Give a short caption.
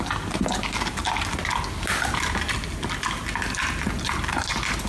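A Weimaraner chewing raw vegetables: an irregular run of short sharp clicks.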